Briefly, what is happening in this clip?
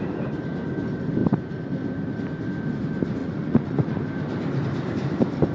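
A ferry's engines and machinery rumbling steadily, with a thin high whine held above the rumble, heard from the open deck.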